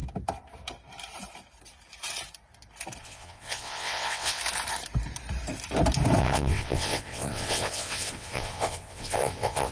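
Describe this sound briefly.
Rustling, scraping and small knocks of someone reaching about inside a car's cabin, clearing out rubbish.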